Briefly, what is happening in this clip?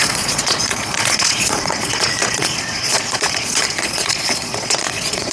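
Two motorized toy weasel balls rolling and tumbling in a plastic laundry basket: irregular plastic clattering and knocking as the balls bump into each other and the basket walls, over a faint steady high whine from their motors.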